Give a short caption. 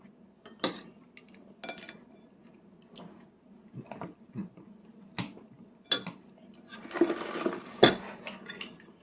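A child's metal spoon clinking and scraping against a plastic divided plate as a toddler scoops rice.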